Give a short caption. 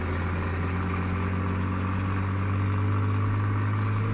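Fiat 1180 DTH tractor's six-cylinder diesel engine running steadily under load while pushing a snow plow, heard from inside the cab.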